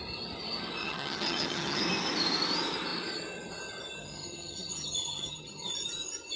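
Amtrak Pacific Surfliner bi-level passenger cars rolling past, with a steady rumble and a high-pitched squeal from the wheels that wavers up and down. The sound is loudest about halfway through.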